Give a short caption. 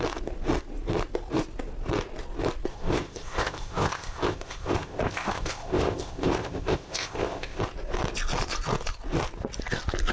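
Matcha shaved ice dusted with milk powder being bitten and chewed: rapid, crisp crunching throughout.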